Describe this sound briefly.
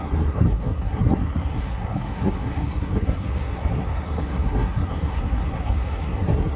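Loud, steady low rumble of the ferry Ulysses's engines and thrusters as the ship pulls away from its berth, with a faint steady hum above it and irregular low thumps throughout.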